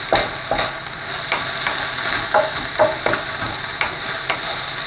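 Diced calf heart sizzling in a frying pan, stirred with a wooden spatula that scrapes and knocks against the pan a dozen or so times. The meat's own juices have cooked off, so it is now frying dry.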